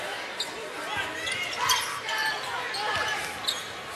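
Live basketball game sound on a hardwood court: the ball bouncing, short high sneaker squeaks and a steady crowd noise in a large arena.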